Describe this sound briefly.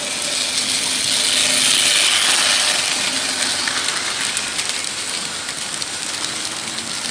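Märklin H0 model freight train rolling over stamped-steel M-track: a steady rush of metal wheels on the rails with a faint hum underneath.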